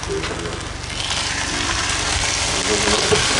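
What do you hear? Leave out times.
Half a pig sizzling on the hot top of a wood stove as it is turned over and laid back down.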